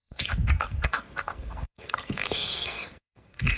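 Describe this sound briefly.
Paper craft pieces being pressed, rubbed and picked at by hand, crinkling and crackling in irregular bursts of sharp clicks, with a few dull thumps of fingers on paper. The sound breaks off suddenly several times.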